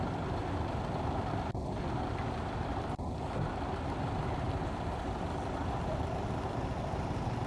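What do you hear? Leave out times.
Steady hiss of rain falling on stone and the water of a moat, with a low rumble underneath.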